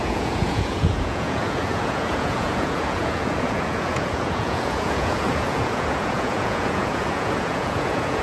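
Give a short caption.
Creek rushing over rocks in shallow rapids: a steady, even rush of water.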